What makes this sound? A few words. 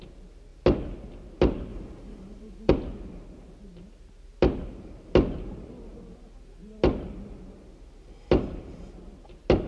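fireworks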